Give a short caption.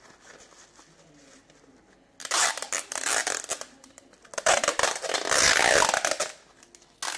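Handling noise.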